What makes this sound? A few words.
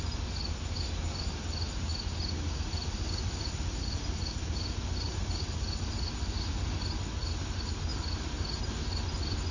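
cricket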